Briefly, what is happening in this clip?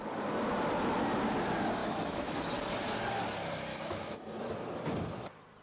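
A taxi van driving in and pulling up.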